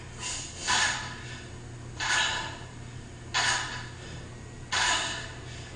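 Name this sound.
breathing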